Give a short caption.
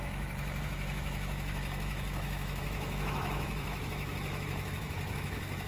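Diesel engine of heavy earthmoving equipment running steadily, with a low, even hum.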